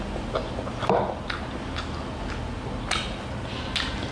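A wooden spoon and plastic training chopsticks clicking and tapping on a wooden board as they cut into a fried egg on fried rice. The taps are light and irregular, with one sharper knock about a second in.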